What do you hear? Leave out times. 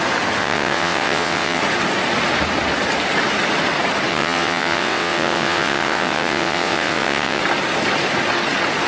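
Steady rushing noise like heavy rain.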